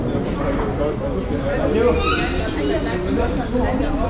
Gare d'Aix-en-Provence TGV, Aix-en-Provence, France - elevator, station ambience
moving from street level to platform level
Cabriès, France